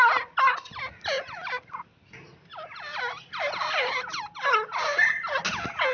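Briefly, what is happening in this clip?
Grey francolins calling.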